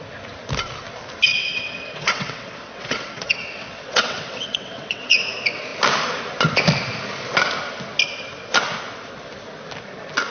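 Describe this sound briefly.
Badminton rally.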